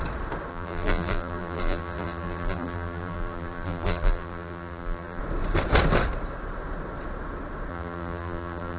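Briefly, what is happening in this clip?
Car driving on a city highway: steady engine and road rumble.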